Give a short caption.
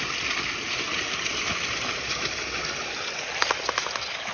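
Steady rush of running water, slowly fading.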